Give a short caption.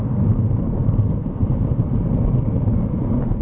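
Steady low rumble of wind on the microphone of a camera moving through traffic, mixed with road and passing-vehicle noise.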